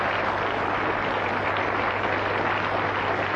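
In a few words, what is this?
audience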